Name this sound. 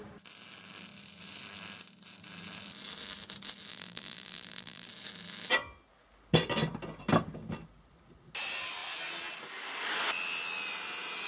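angle grinder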